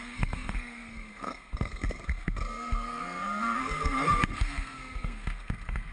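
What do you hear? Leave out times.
Dirt bike engine under way on a motocross track, its pitch climbing again and again as the rider accelerates and shifts up, dropping between climbs.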